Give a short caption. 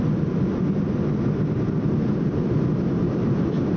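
Steady cabin noise inside a Boeing 787-10 in its climb: the engines and rushing air make an even rumble.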